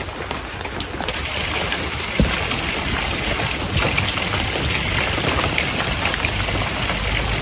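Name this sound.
rain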